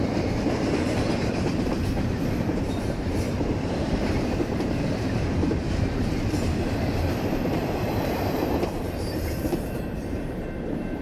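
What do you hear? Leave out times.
Double-stack intermodal freight train of well cars rolling past: a steady rumble with the clickety-clack of wheels over the rails.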